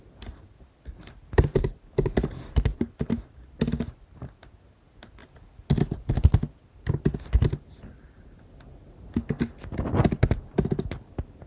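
Typing on a computer keyboard: short bursts of key clicks with pauses between them.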